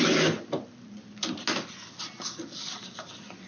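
Fiskars paper trimmer's sliding blade cutting across a sheet of cardstock: a short rasping cut right at the start. It is followed by fainter paper scuffing and a couple of light clicks as the cut pieces are moved.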